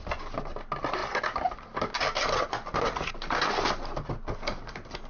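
Handling a Funko Pop vinyl figure and its cardboard window box: a clear plastic insert rustling and crinkling, with a run of light clicks and taps as the figure is packed back into the box.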